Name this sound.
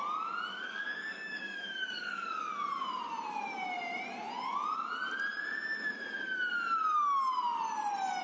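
ambulance siren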